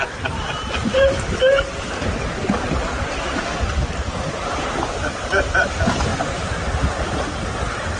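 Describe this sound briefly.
Sea ambience: water lapping and washing around the boat.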